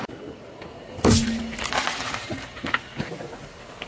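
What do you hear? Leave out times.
Car tyre rolling onto an aluminium energy-drink can on asphalt.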